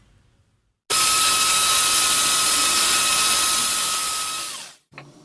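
Electric hand mixer switched on about half a second in, its motor whining steadily at one pitch as the beaters beat flour and cocoa into chocolate cake batter, then switched off near the end, the pitch sagging as it stops.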